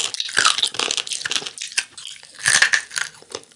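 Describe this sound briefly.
Close-up crunching and chewing of angel-hair candy, brittle threads of spun sugar syrup boiled until lightly caramelized. It comes as bursts of crisp crackling bites.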